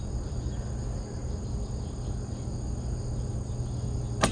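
Steady chirring of crickets throughout. Near the end comes one sharp snap as a traditional bow is loosed and its string slaps forward.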